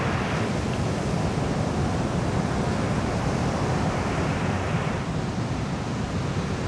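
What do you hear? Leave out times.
Ocean surf breaking on a sandy beach: a continuous rushing wash of waves, swelling louder several times as sets break.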